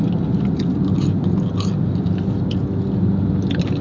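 Someone chewing food close to the microphone, with soft crunches and short wet mouth clicks scattered through, over a steady low hum inside a car.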